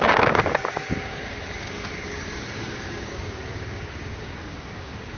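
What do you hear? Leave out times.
Steady low background rumble of a busy exhibition hall.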